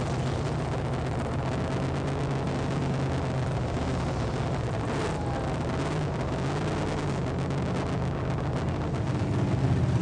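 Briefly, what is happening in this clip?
Off-road race car engine running hard at high revs, its pitch rising and falling again and again as the throttle comes on and off.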